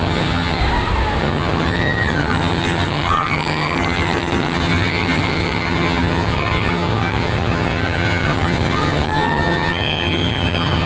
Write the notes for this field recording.
christmas market, violent fairground rides